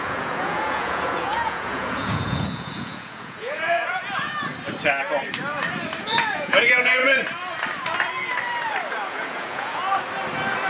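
Spectators and coaches on the sideline of a youth football game shouting and cheering during a play, many voices overlapping. The shouting picks up about three seconds in.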